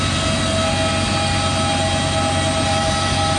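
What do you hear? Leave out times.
Steady whine of jet aircraft turbines on an airport apron: several high tones held over a low rumble.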